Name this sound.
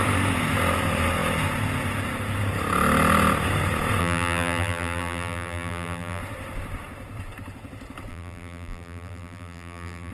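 ATV engine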